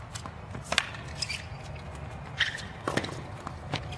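Tennis ball struck back and forth in a rally on a hard court: a few sharp racket hits a second or two apart, with short squeaks between them.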